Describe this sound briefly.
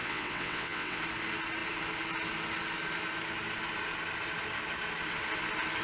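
Motor-driven cutter of a rose engine lathe spinning steadily as it cuts a deeper pass into a wooden workpiece, a constant high whine with a faint steady hum beneath.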